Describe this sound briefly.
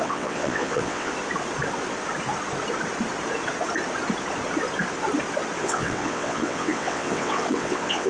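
Mountain stream flowing over boulders in small cascades: a steady wash of water with many small gurgles and splashes throughout.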